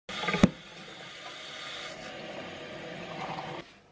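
Cold water being poured into a glass French press of ground coffee: a steady rush that starts suddenly with a sharp click just after and cuts off shortly before the end.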